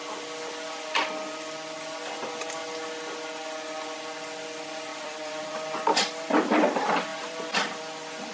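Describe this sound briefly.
Pine boards being handled on steel pipe clamps: sharp wooden knocks as boards are set down and short rubbing scrapes as they slide against each other and the clamp bars.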